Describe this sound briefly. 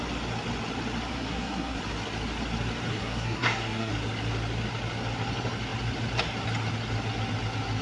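Diesel engine of a Komatsu mini excavator running steadily while it loads a dump truck.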